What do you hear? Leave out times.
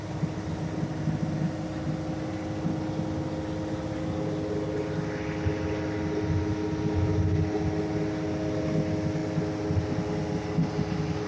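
A steady mechanical hum of several held tones over a rough low rumble.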